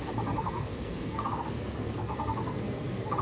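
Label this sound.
animal call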